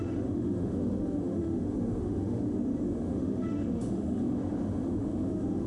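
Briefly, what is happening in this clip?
Small metal-melting furnace running hot with a loud, steady rushing noise that does not let up.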